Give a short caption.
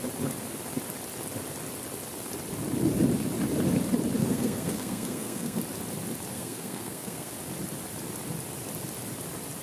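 Steady rain with thunder.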